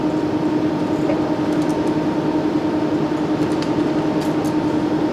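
Steady machinery hum of an industrial plant room: a constant drone with one strong low tone over an even rushing noise.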